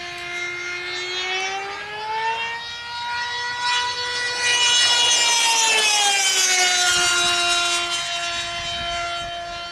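High-speed RC delta-wing model aircraft's high-revving piston engine with a tuned pipe, running flat out as a thin, high whine while the plane makes a fast pass. The pitch climbs, the sound is loudest about six seconds in, then the pitch drops as the plane goes by.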